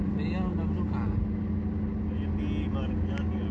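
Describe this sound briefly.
Steady low hum and road noise inside a moving car's cabin, with faint voices over it.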